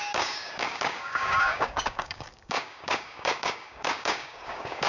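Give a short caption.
A shot-timer beep.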